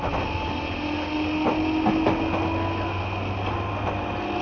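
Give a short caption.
Running sound inside a JR 205 series electric train: the whine of the traction motors and gears rises steadily in pitch as the train gathers speed, over a low rumble with scattered clicks from the wheels and rails.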